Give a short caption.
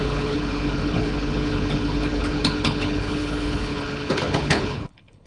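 Fuel pump at a filling station running with a steady hum while fuel flows through the nozzle.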